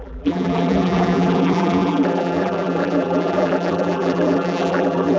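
Krups Nescafé Dolce Gusto capsule coffee machine's pump starting suddenly about half a second in and running with a steady hum as it brews coffee into a glass.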